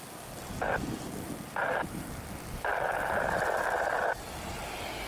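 Three bursts of static from an airband radio scanner tuned to the control tower, switching on and off abruptly: two short ones, then one about a second and a half long. A low, steady rumble runs underneath.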